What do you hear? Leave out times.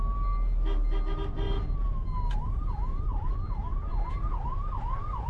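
Ambulance siren heard from inside the cab, first a slow rising and falling wail.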